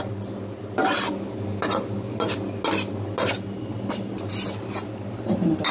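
A metal spatula scraping and clinking against a stainless steel plate in a string of short strokes, over a low steady hum.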